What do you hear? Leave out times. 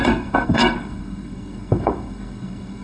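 Rusty carbon-steel pistol parts being set down into a white casserole dish, clinking and knocking against the dish and each other in irregular strikes.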